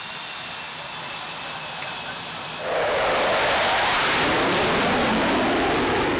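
CF-18 Hornet's twin jet engines running: a steady jet whine with faint high tones, then, about two and a half seconds in, a sudden step to a much louder rushing noise whose pitch falls.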